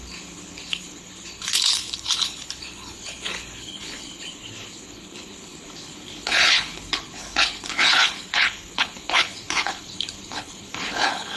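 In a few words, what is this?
spoon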